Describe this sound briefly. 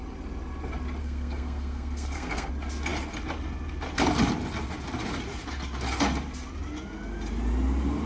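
Peterbilt 320 natural-gas garbage truck with a Bridgeport Ranger automated side-loader body working at the curb.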